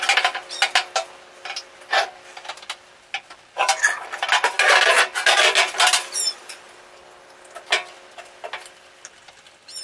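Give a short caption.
A new sheet-metal squirrel-cage blower wheel being worked by hand into an HVAC blower housing: light metallic clattering and scraping of the thin blades against the housing, in three spells with short pauses between them.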